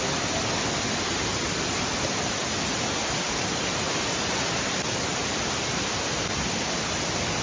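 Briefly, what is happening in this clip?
Amicalola Falls, a 729-foot cascading waterfall, rushing steadily: an even, unbroken noise of falling water.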